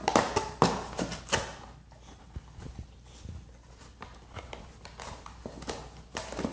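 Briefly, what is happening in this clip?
A boxer dog chewing and tearing at a cardboard box.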